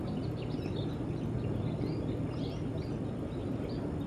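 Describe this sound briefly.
Shop room ambience: a steady low hum and hiss, with faint small-bird chirps scattered through it.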